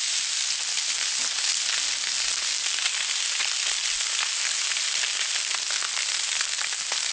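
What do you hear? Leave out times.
Marinated salmon pieces frying in oil on a flat griddle: a steady sizzling hiss with small crackling pops.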